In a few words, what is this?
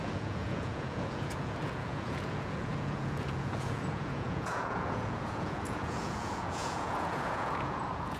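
traffic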